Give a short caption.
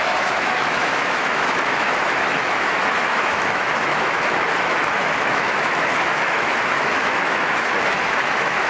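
Concert audience applauding.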